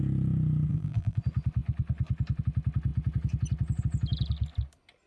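A small motorcycle engine runs steadily, then settles about a second in to an even putter of about eleven beats a second. Near the end it cuts off suddenly as the engine is switched off.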